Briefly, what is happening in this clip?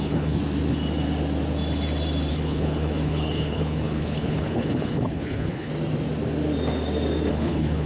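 Steady low mechanical hum of a train standing at a station platform, idling.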